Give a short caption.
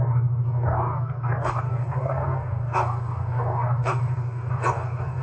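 Dogs barking and snarling over a steady low drone.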